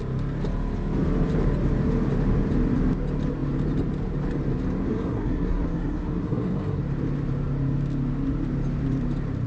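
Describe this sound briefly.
Polaris RZR side-by-side's engine running at a steady pitch as it drives over a rough, rocky trail, with scattered small knocks over the drone.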